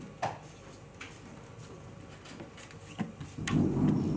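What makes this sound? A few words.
draughts pieces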